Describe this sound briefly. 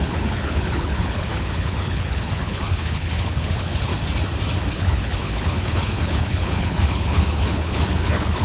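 Freight cars of a mixed manifest train, covered hoppers and tank cars, rolling past close by: a steady low rumble with repeated wheel clicks over the rail joints.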